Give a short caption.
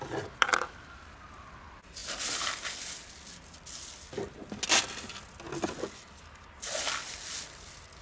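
Dry cat food being poured from a bag into a plastic jerrycan feeder, the kibble rattling and clinking against the plastic in several short bursts.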